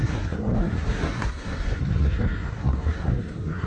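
Wind buffeting a skier's camera microphone while skiing downhill, a gusty low rumble, with the hiss of skis sliding over fresh snow.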